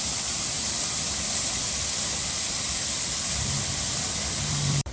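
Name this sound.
hiss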